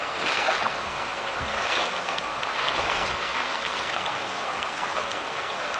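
Small waves lapping at a reservoir shore: a steady soft wash that swells twice, with a few faint ticks.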